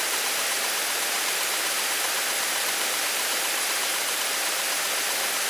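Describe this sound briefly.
Beechcraft Bonanza's piston engine and propeller running at takeoff power during the takeoff roll, heard from inside the cabin as a steady, even drone.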